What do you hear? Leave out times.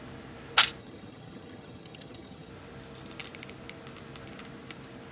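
Small plastic clicks from handling a lip tint tube: a few light clicks.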